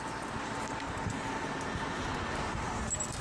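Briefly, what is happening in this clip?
Glass chandelier crystals clinking and rattling as they are scooped and handled on a stone slab.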